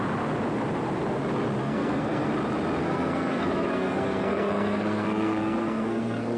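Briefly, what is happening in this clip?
City street traffic: motor vehicles driving past.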